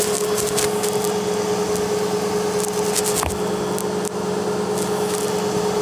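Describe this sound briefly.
Sebo Automatic upright vacuum cleaner running steadily on carpet, its motor giving a loud, even whine.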